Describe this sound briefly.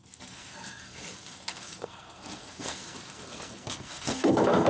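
Plastic bag wrapping a PC case rustling and crinkling as the case is pulled out of its foam end caps and lifted, with scattered handling clicks and knocks.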